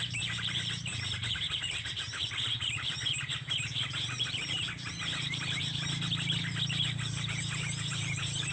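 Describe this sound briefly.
Small birds chirping and twittering without pause, many calls overlapping.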